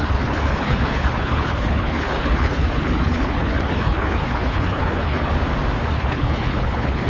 Olsztyn, Polska - West train station (2)
Train arrival in the middle. City rush. Snow is melting.
Olsztyn, Poland, 5 February 2013, ~16:00